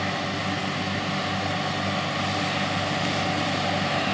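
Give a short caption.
John Deere 8245R tractor's six-cylinder diesel engine working steadily under load, with the PTO-driven Claas triple disc mower spinning and cutting hay, which makes a dense whirring hiss.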